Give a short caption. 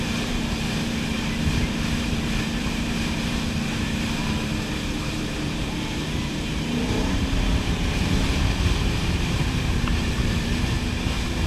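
Wakeboard boat's engine running steadily under way, a constant drone over the rush of water from the wake, with wind buffeting the microphone.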